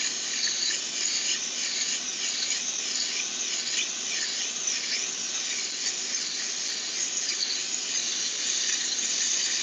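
Airbrush hissing steadily as it sprays paint, with a slight rhythmic waver as the trigger is worked; it cuts off suddenly near the end.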